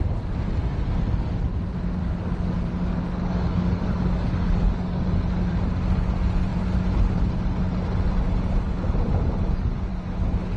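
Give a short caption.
Jaguar E-Type Series 3 V12 engine heard from the open cockpit while driving.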